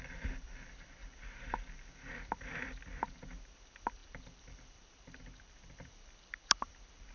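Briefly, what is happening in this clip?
Underwater recording: a muffled low rumble of moving water with a few soft rushing swells and scattered sharp clicks.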